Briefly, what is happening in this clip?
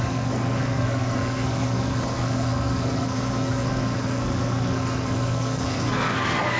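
CNC vertical machining center running a long drill into a billet aluminum engine block, with a steady machine hum.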